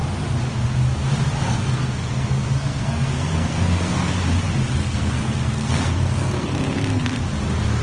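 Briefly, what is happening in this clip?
Several monster truck engines running as the trucks drive around a dirt arena, a loud steady low drone echoing in the hall, with brief surges of revving now and then.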